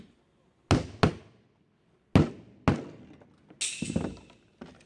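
Claw hammer driving tacks through new planking on a wood-and-canvas canoe hull: a run of about six sharp, irregularly spaced blows, the loudest a quick pair about a second in, with a longer, noisier hit a little before four seconds in.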